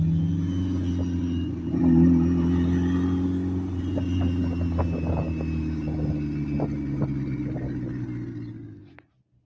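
Turbocharged Subaru EJ engine running steadily with a low rumble, swelling briefly louder about one and a half seconds in, with scattered light ticks over it. The sound cuts off suddenly near the end.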